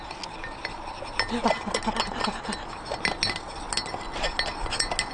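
A metal spoon and a clear container clinking against a ceramic mug as the volcano kit's reagent is poured in and stirred, a run of quick, irregular light ticks.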